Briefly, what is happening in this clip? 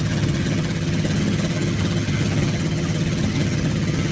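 Honda CRF300L's single-cylinder engine idling steadily through a newly fitted T4 Pro full stainless-steel exhaust with an aluminium muffler.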